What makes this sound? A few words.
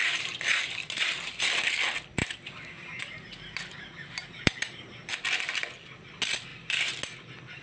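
pouring liquid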